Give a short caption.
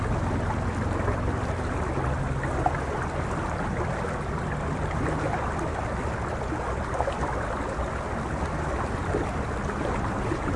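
River water flowing steadily past the bank, an even rushing.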